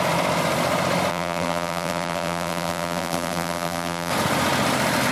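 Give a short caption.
Vintage tractor engines running steadily at working speed: a Fordson Super Dexta turning hay.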